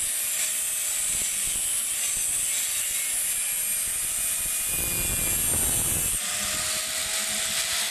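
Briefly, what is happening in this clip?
Skil angle grinder with a thin abrasive disc cutting and grinding steel motorcycle frame tubing: a steady high hiss over the motor's whine, dipping and swelling briefly a few times as the disc bites and eases off the metal.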